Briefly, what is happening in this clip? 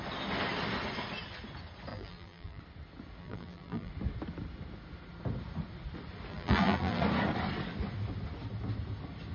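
Recycling refuse truck running with its rear Terberg bin lift working, a steady low engine rumble under loud bursts of clattering and banging as wheelie bins are lifted and tipped into the hopper.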